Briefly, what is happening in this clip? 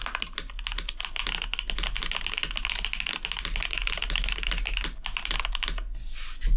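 Fast typing on a KBD67 Lite R1 mechanical keyboard with lubed, filmed Gateron Black Ink V2 linear switches and Cherry-profile keycaps.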